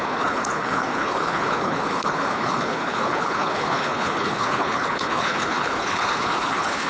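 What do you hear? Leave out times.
Steady outdoor rushing noise with a few short, sharp high chip notes from small birds.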